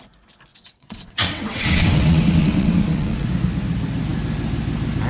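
Key clicks in the ignition, then a 305 small-block Chevy V8 cranks and fires about a second in and settles into a steady idle. It is still not running right: two spark plug wires, cylinders 5 and 6, are on the wrong plugs, out of firing order.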